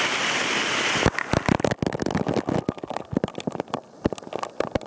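Waterfall rushing steadily. About a second in, it gives way to dense, irregular crackles and pops as falling water hits the camera and its microphone.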